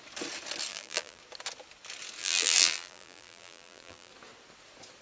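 Scraping and rustling as a climber's clothing, pack and gear rub against the rock in a narrow chimney, with a few sharp clicks; the loudest is a short rush of scraping about two and a half seconds in.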